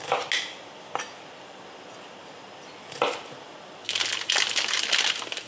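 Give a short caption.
A few sharp knocks of a knife on a chopping board.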